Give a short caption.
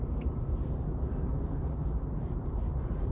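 Steady low engine rumble.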